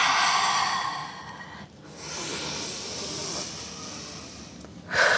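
A woman breathing audibly in time with cat-cow yoga movements. A long, strong exhale fades over the first two seconds and is followed by a softer inhale. A second strong exhale starts suddenly about five seconds in.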